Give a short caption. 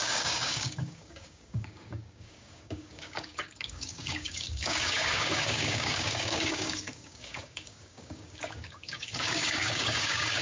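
Water-soaked soft sponges squeezed and pressed in a stainless steel sink.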